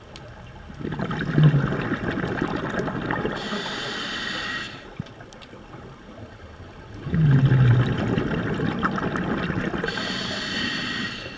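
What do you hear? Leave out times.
A diver breathing through a scuba regulator underwater: about four breaths, each a long rush of bubbling, hissing noise.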